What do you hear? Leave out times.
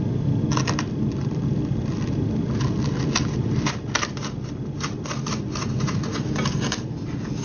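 Utility knife cutting through cardboard along a curve.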